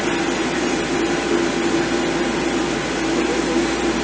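Steady cabin drone inside a Boeing 737-700 airliner: a constant hum of engines and air conditioning with a steady low tone running through it.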